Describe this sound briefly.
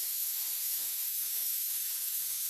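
Compressed-air gravity-feed paint spray gun hissing steadily as it lays a light coat of clear onto sheet-metal interior panels.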